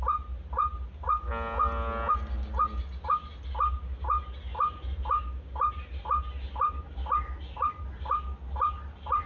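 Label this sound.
waterhen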